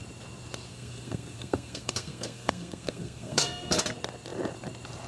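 Wood fire crackling and popping in a small portable steel fire pit, irregular sharp pops, with a louder, briefly ringing metallic clatter about three and a half seconds in.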